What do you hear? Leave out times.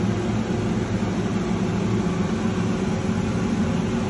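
Commercial tumble dryer running with a steady mechanical hum and rumble.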